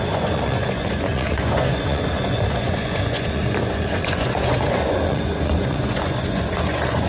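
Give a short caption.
A pot of vegetable stew simmering and bubbling, with light knocks from a wooden spatula stirring it against the pot.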